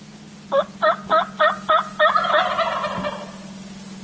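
Wild turkey gobbler gobbling once: a fast run of about seven loud rattling notes starting just under a second in, trailing off by about three seconds.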